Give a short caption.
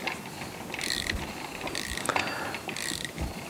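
Hand ratchet on the crankshaft bolt turning a Yamaha Raptor 700R engine over by hand.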